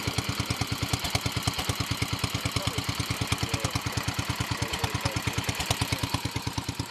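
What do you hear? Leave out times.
Petter single-cylinder petrol engine running at a steady speed with an even, rapid firing beat. It is belt-driving a Southern Cross Billabong crosshead water pump.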